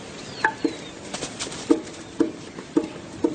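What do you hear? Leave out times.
Animal calls.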